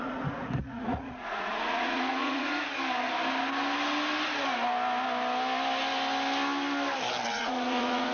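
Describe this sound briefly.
Small racing car engines revving hard and falling back again and again as the cars are driven flat out through a cone slalom.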